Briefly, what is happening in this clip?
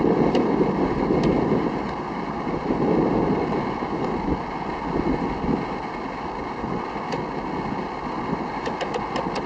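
Distant freight train, a steady low rumble as it approaches from far off.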